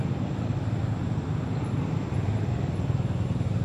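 Steady outdoor background noise: a continuous low rumble with hiss.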